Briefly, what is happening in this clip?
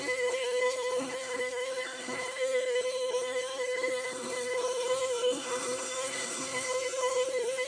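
CNC router spindle running with a steady high whine as its bit carves a pyramid pattern into a solid wood panel, with a hiss above the whine.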